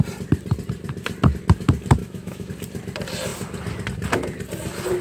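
Hands slapping and patting roti dough flat on a flour-dusted board, a quick run of dull slaps about three to four a second, stopping about one and a half seconds in. After that comes softer scraping with a single knock.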